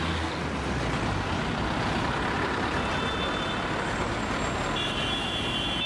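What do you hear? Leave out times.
Busy road traffic: cars, buses, trucks and auto-rickshaws passing with engines running, and vehicle horns honking several times.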